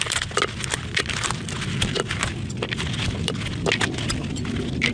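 Irregular clicks and clatter of broken plastic laptop-battery casing and 18650 lithium-ion cells being handled and pulled apart, over a steady low rumble.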